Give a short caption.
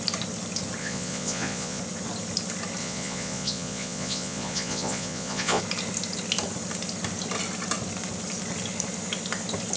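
Gulgule (wheat-flour and jaggery fritters) deep-frying in hot oil in a kadhai.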